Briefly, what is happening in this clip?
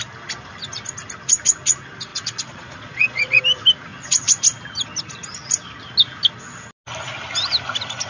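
Male kolibri ninja (purple-throated sunbird) singing: a long run of sharp, high chirps broken by short rapid trills.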